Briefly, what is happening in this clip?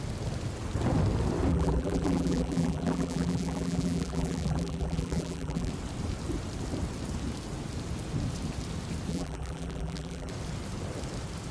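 Steady rain falling, with two long rolls of thunder.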